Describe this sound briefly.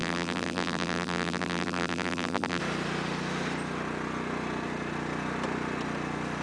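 Lawn tractor's 14 hp Kohler single-cylinder OHV engine running steadily at a constant throttle, pulling the tractor as its rear tyres spin on ice and frozen hail.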